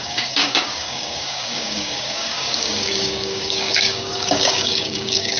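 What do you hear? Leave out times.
Water poured from a glass jug into an aluminium pressure cooker of chicken pieces.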